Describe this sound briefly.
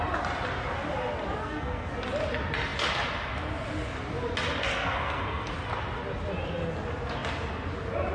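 Ice hockey rink ambience: background voices of spectators with occasional shouts, and scattered sharp clacks of sticks and puck striking the ice and boards.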